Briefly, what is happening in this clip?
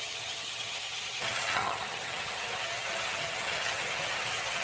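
Chicken and sliced onion, later rice and vegetables, sizzling in a frying pan as they are stirred with a spatula.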